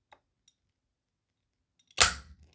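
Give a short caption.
Trigger of a Radikal NK-1 bullpup shotgun being pulled slowly by a trigger gauge.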